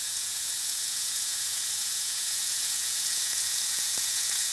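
Rib-eye steak sizzling on a hot grill grate: a steady high hiss, with a few faint pops about three and a half to four seconds in.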